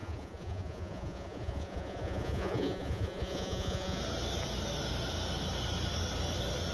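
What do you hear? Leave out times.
CNC router working.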